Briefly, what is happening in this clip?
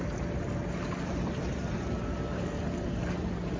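Seaside ambience of wind and water against a concrete breakwater, with a steady low engine hum.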